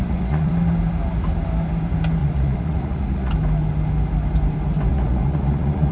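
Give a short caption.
Cabin noise of a jet airliner taxiing, heard from inside the cabin: a steady engine hum with a low rumble, and a few faint clicks.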